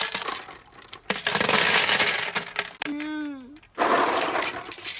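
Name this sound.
marble run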